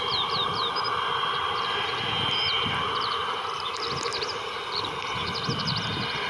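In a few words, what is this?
jet engine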